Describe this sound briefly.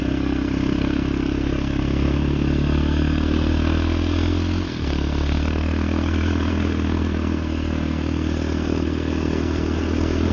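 Yamaha Raptor 700 ATV's single-cylinder four-stroke engine running under way.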